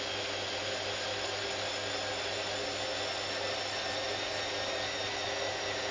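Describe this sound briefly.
Hoover CA232 front-loading washing machine spinning: a steady motor and drum noise with a whine that rises slowly in pitch and gets a little louder as the drum gathers speed.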